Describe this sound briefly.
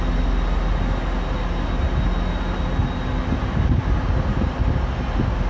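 LNER Azuma high-speed train pulling slowly out along the platform, with a steady high whine over the rumble of its wheels on the track.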